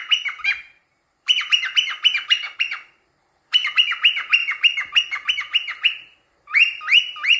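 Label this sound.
cockatiel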